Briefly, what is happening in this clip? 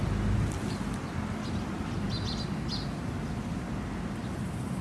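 Small birds chirping in short, scattered calls.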